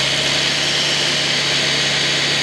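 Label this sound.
tractor engine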